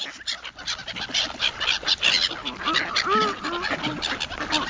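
Gulls and mallard ducks calling as they crowd over food on a pond, with a run of short arched calls starting a little past halfway, over many quick sharp splashes and wingbeats.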